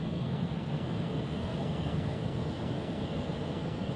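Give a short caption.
Automatic car wash gantry's drying blowers running over the car, heard from inside the cabin.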